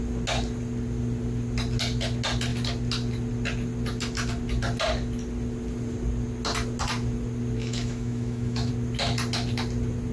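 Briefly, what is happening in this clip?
Typing on a computer keyboard.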